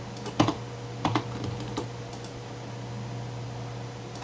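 A few scattered clicks of a computer keyboard being used, over a steady low hum.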